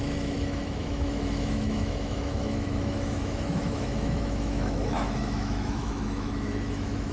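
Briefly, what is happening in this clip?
Car engine running at low speed.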